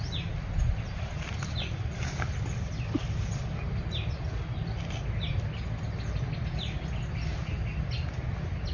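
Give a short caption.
Outdoor ambience of short, high bird chirps scattered over a steady low rumble, with occasional sharp snaps and rustles of branches as pods are picked from the tree.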